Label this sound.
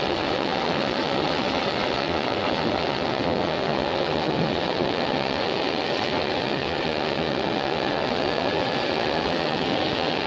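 freight train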